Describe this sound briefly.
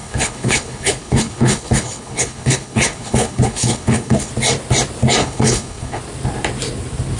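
Calligraphy marker dabbing short strokes and dots onto paper.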